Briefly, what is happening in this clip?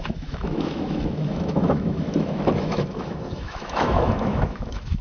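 Wind buffeting the microphone, with rustling and knocking as fishing gear is handled.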